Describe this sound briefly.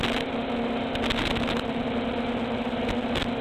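The motors and two-bladed 7-inch propellers of an FPV quadcopter (Avenger V2 2508 1750kv motors) drone steadily in flight.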